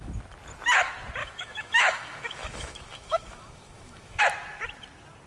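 A dog barking: three loud, sharp barks, the first two about a second apart and the third a couple of seconds later, with a fainter yip or two between.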